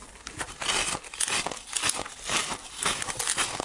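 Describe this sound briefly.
Ice being chewed and crunched close to the microphone, a dense run of crackling bites, with a metal spoon scooping into a crumb-coated ice cake.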